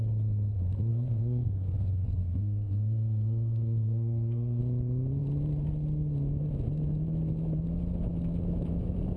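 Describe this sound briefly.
Ford Festiva's small four-cylinder engine pulling hard on a dirt rallycross run.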